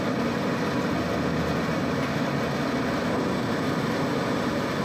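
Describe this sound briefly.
Steady hum and hiss of an automated pipe-hole cutting machine running, as the pipe is turned and the torch head is moved between programmed hole positions.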